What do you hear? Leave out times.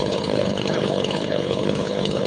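52cc Stihl two-stroke chainsaw with a 20-inch guide bar running steadily under load, its chain cutting through a log.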